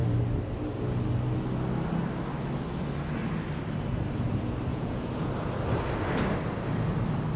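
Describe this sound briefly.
A car driving along a motorway.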